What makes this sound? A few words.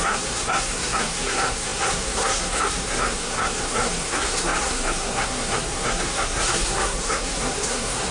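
dog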